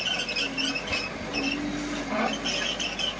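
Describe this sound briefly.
Steel crawler tracks of a bulldozer squealing over and over as it moves, over the low running of its diesel engine.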